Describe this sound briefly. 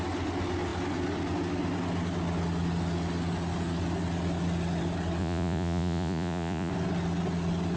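Yamah DC105 Plus rice combine harvester running steadily under load as it cuts and threshes rice, its diesel engine and threshing gear giving an even, loud hum.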